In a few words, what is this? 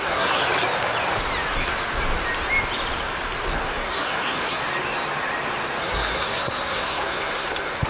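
bricklaying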